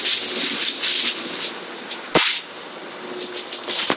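A sharp, loud click or knock about two seconds in and a softer one near the end, over faint rustling and room noise.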